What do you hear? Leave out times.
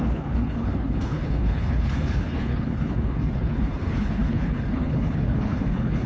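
Seoul Line 1 subway train running underground, heard from inside the car: a steady rumble of wheels on rail with a faint running whine.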